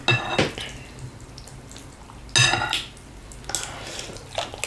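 Metal spoon clinking against dishware in a few separate, ringing clinks; the loudest comes about two and a half seconds in.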